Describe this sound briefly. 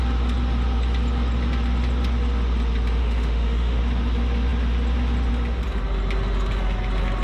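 A flat-fender Willys Jeep's four-cylinder engine running steadily under load, with scattered clicks and rattles.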